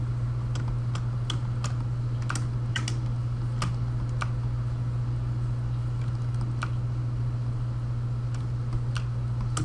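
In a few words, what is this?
computer keyboard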